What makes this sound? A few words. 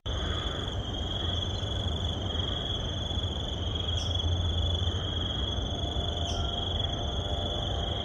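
insect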